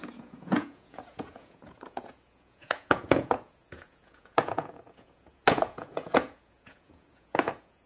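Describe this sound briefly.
Plastic play dough molds and tools being packed into a plastic carry case: an irregular run of clicks, knocks and rattles.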